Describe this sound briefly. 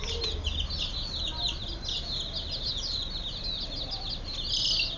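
A group of young chicks peeping continuously, many short high-pitched cheeps overlapping.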